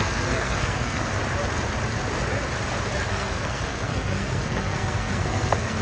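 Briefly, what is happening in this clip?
Car tyres swishing steadily through shallow floodwater on a flooded street, with the car's low engine rumble underneath.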